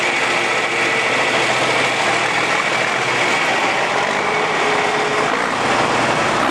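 A John Deere utility tractor's diesel engine running steadily as the tractor drives past close by, towing a box leveler over the dirt track.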